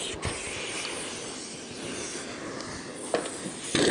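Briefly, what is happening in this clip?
Pneumatic impact wrench run in about five short bursts on a car wheel's lug nuts, loosening them to take the wheel off; in each burst the motor's pitch rises and falls back.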